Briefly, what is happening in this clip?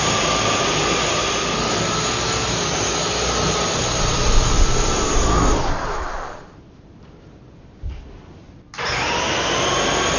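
Lego electric motors spinning the propellers of a homemade quadcopter, giving a steady electric whine.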